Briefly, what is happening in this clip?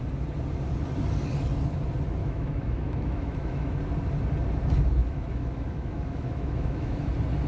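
Moving car heard from inside the cabin: a steady low rumble of engine and road noise, with a few brief swells of louder noise from passing traffic.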